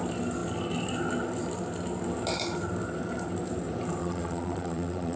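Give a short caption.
Paniyaram batter frying in hot oil in a cast-iron paniyaram pan as ladlefuls go into the wells, over a steady low hum.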